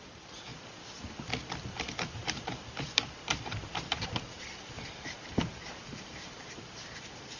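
Small metal clicks and scrapes of a nut driver turning the nuts that hold the air filter and carburetor on a Stihl MS210 chainsaw, with one sharper click a little before five and a half seconds in.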